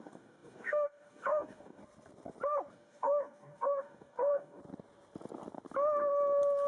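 Beagle baying on a hare's trail: six short bays, then one long drawn-out bay near the end.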